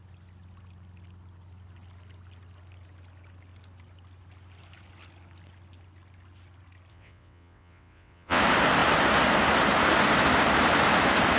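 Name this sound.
waves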